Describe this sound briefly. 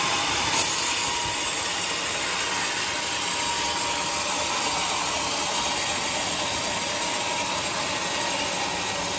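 Homemade band sawmill running, its blade cutting lengthwise through a teak log with a steady mechanical whir and hiss.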